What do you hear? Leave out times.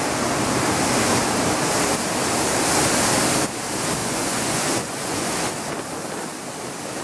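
A ship's wake churning and rushing astern, with wind buffeting the microphone.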